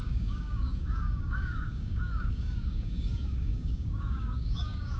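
Crows cawing in a quick series, about two short caws a second, with a brief break a little past the middle, over a steady low rumble.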